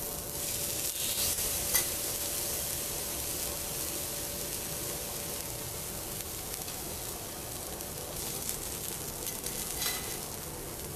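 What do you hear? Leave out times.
Wagyu beef steaks sizzling on a teppanyaki iron griddle, the hiss swelling and fading. A few sharp clicks of metal spatulas against the griddle and a steady hum run underneath.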